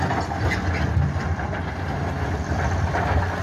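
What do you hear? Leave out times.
Diesel engine of a heavy construction machine running steadily at low revs.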